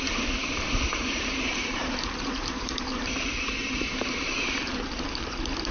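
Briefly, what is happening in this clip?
Mountain bike rolling along a dirt singletrack trail, with wind rumbling on a mounted action camera's microphone and the occasional rattle or knock of the bike over bumps.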